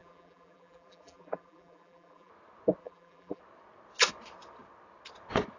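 Brown packing tape and cardboard being handled: scattered faint clicks and taps of cardboard pieces, with a short crackly rip of tape pulled off the roll about three and a half seconds in and a few more tape crackles just after.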